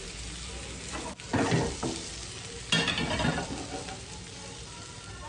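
Egg and bitter melon frying in a nonstick pan with a steady sizzle. A metal spatula scrapes and stirs through the food about a second in, and there is a sharp clank about two and a half seconds in as the pan is lifted off the stove.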